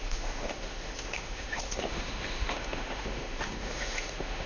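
A person chewing food close to a clip-on microphone, with scattered small clicks and taps from eating and handling food at the table.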